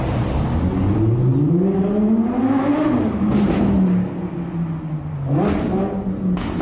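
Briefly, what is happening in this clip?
Sports cars, among them a white BMW and a Porsche 911, driving past one after another, their engines revving up and down several times.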